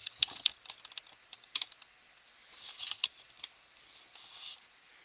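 Objects being handled by hand: a quick run of light clicks and taps in the first couple of seconds, then two brief rustles.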